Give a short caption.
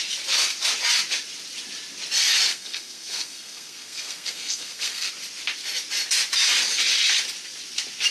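Soft copper tubing being bent by hand around a round coil template: irregular metallic scrapes, creaks and clinks as the tube rubs and knocks against the form.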